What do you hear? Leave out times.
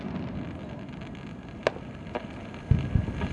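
Star mine fireworks barrage: a dense, irregular run of overlapping launch thumps and shell bursts with crackle.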